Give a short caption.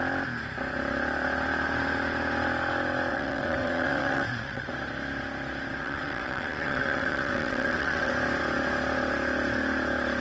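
Off-road vehicle engine running hard over a rough dirt track, heard from on board. Its pitch steps up and down several times with throttle and gear changes, with one long drop in revs late on, over a steady hiss.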